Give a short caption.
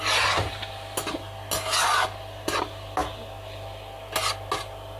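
Metal slotted spatula stirring mushroom curry in a non-stick wok.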